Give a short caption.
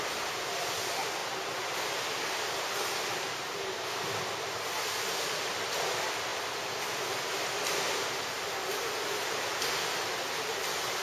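Steady splashing and churning water from several swimmers doing freestyle strokes and kicks in a pool.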